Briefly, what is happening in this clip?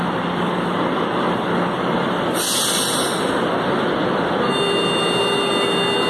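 A São Paulo Metro K-fleet train standing at the platform, running with a steady hum.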